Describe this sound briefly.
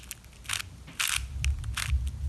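Plastic 4x4 speed cube being turned through the OLL parity algorithm.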